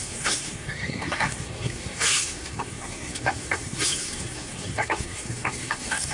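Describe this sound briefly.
A metal spatula scraping and tapping irregularly against a pan as minced chicken breast is stir-fried.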